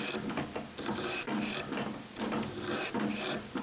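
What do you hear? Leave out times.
A boring head's cutter scraping against an aluminium casting in short, irregular cuts, with the mill spindle turned by hand rather than under power.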